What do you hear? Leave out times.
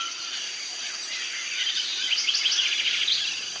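Amazon rainforest dawn chorus: many birds chirping and calling over a steady high-pitched drone of insects.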